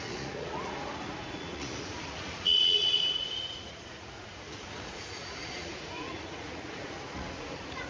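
Steady background noise of rain and a street. About two and a half seconds in comes a short, loud, high-pitched vehicle horn blast that fades within about a second, with faint distant voices around it.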